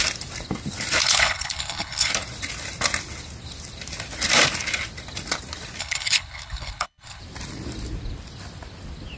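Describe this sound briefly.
Dry twigs and brushwood snapping and crackling as they are broken and gathered by hand.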